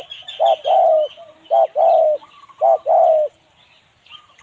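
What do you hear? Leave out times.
Pigeons cooing.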